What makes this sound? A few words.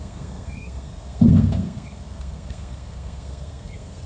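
birds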